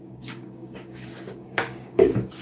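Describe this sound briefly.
Coil whisk stirring a runny batter of eggs, sour cream and oil in a bowl: a continuous wet swishing, with the wire clicking and knocking against the bowl's side several times.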